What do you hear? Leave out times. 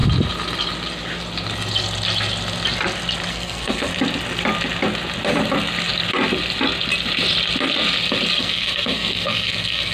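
Sweet potato slices sizzling as they fry in butter in a rice cooker's inner pot, with a steady hiss.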